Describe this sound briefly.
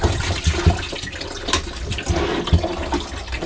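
Backed-up water from a grease-clogged kitchen sink drain pouring and splashing into a plastic bucket as the brass trap is taken apart, with occasional knocks of the fittings being handled.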